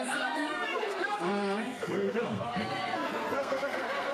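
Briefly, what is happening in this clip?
Chatter of several voices talking over one another at once, not one clear speaker.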